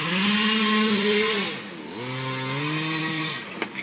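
Radio-controlled car running hard across dirt and grass: its small motor revs up and holds a high buzz, drops off, then revs up and holds again. There is hiss from the tyres and dirt underneath, and a couple of sharp clicks near the end.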